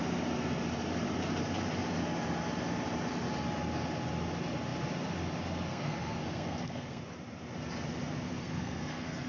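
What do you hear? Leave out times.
Diesel engine of a heavily loaded log truck running under load as it pulls away on a dirt road, its engine note shifting in pitch.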